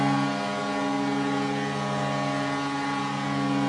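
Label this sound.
goal horn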